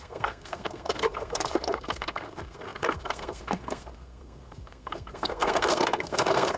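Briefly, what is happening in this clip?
Sped-up clicks, knocks and rustling of hands handling rack equipment and plugging power cords into a rack-mount power strip, coming in clusters.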